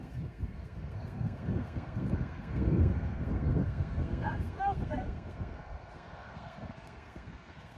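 Wind rumbling and buffeting on the microphone, strongest about three seconds in. A brief voice is heard about halfway through.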